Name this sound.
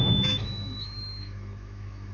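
tumble dryer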